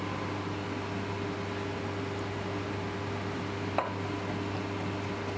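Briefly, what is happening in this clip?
Steady hum of commercial kitchen machinery: a low drone with a few fixed tones above it. Faint, regular knife chops on a wooden chopping board come through it as coriander is chopped.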